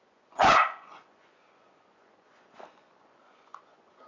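A Parson Russell Terrier puppy gives a single loud play bark about half a second in, at a toy held out to it. Two faint short sounds follow later.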